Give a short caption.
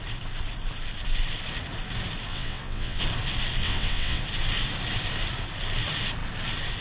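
Wind buffeting the microphone of a bicycle-mounted camera while the bike rides fast over bumpy grass and dirt, with a steady rush of noise and faint knocks from the rough ground.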